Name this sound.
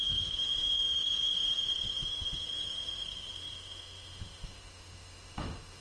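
tone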